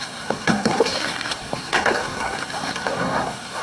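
Metal spoon stirring thickening sweet potato starch paste in a stainless steel pot, scraping round the pot and clinking against its sides several times, loudest about two seconds in. The paste is stirred constantly so it does not stick to the bottom while it cooks to translucent.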